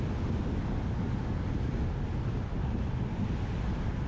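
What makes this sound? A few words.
motorcycle wind noise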